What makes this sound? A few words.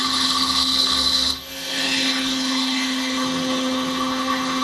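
CNC router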